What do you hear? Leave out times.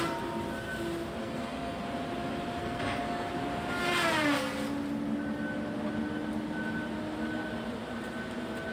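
Engine of logging machinery running steadily out of sight in the woods at a constant pitch.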